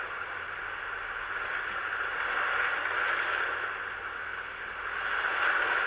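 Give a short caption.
Sea waves breaking and washing up a shingle beach.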